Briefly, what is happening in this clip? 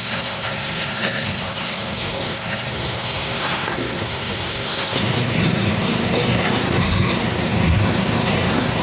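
Steady high-pitched insect chorus, shrilling without a break.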